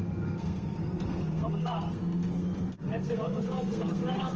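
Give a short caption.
Nissan Leaf NISMO RC's electric motor and single-speed drive whining, rising steeply in pitch as the car launches from a standstill.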